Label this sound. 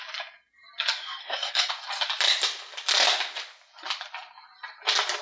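plastic packaging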